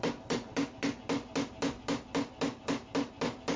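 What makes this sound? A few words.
power hammer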